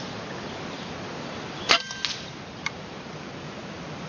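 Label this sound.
air rifle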